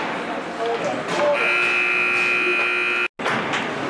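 Ice rink scoreboard buzzer sounding one steady, even tone for nearly two seconds, signalling the end of the period; it cuts off suddenly. Before it, general rink noise of skates and voices.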